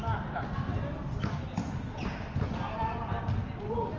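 Basketballs bouncing on a hard court in irregular thuds, with voices over them and a sharp knock about one and a half seconds in.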